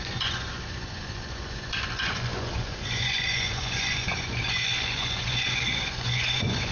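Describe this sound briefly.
Plastic LEGO Technic parts clicking, knocking and rattling as the large bucket wheel excavator model is handled, with scattered sharp knocks.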